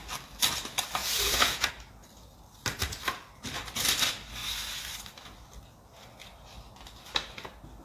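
Paper rustling and crinkling as loose sheets are handled and shuffled, in two longer spells in the first half, then a few light ticks and taps.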